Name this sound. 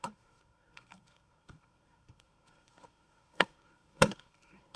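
hatchet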